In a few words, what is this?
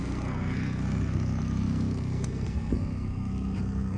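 boat engine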